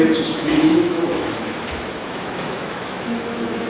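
A man's voice ends about a second in, giving way to a soft murmur of the congregation exchanging the greeting of peace. Near the end a single held sung note begins, the start of the chant.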